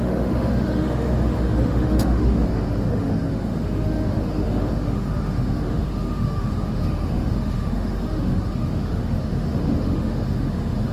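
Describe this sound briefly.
Pratt & Whitney PT6A turboprop engine and propeller of a DHC-6 Twin Otter running at low taxi power, a steady drone.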